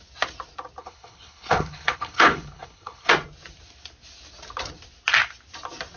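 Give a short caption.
Hard plastic clicks and knocks from a filter wrench loosening a water purifier's screw-on filter fitting.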